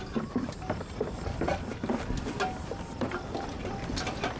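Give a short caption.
Irregular footsteps on dry ground with small knocks and clinks of soldiers' armour and carried kit, as men walk away across the yard.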